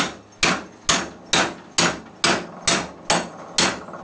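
Steady hammer blows, about two a second, each ringing briefly, struck on the end of a pool pump motor's armature shaft to drive the armature and its bearing out of the front end bell.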